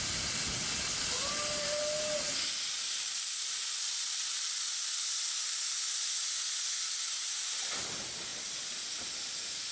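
Steam locomotive R761 standing with steam hissing loudly and steadily, with one short steady tone about two seconds in.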